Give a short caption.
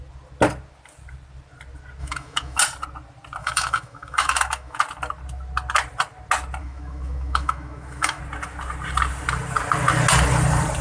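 Irregular plastic clicks and knocks as the ear cup of a Rexus gaming headset is pressed back together and handled.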